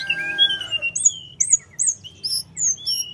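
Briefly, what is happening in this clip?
Hill blue flycatcher singing continuously: fast, varied phrases of high trills, quick sweeping notes and sweet whistles, with short pauses between bursts.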